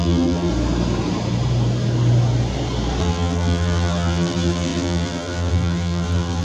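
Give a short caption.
Airbus A320-251N's twin CFM LEAP-1A turbofans running at taxi power as the airliner rolls and turns on the runway.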